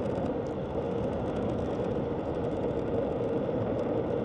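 Steady road noise from a vehicle driving along a street, with a faint steady hum.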